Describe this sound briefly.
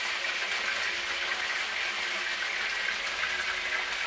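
Battered lote fish (Bombay duck) pieces sizzling steadily in hot oil in a frying pan as they shallow-fry.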